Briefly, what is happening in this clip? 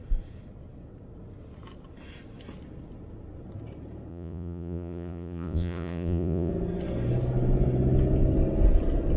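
Car driving on slushy, snow-covered streets: steady engine and tyre rumble heard from inside the cabin, broken by irregular heavy low thumps from bumps in the road.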